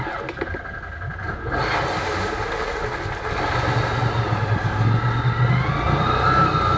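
Can-Am Renegade 800 quad's V-twin engine running under throttle as it ploughs through deep river water, with water rushing and splashing around it. The engine eases off about half a second in, picks up again with the rush of water a second later, and revs higher near the end.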